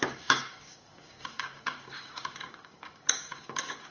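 Light clicks and taps of small plastic and resin model parts and tools being handled on a workbench, a few sharper knocks among quieter ticks.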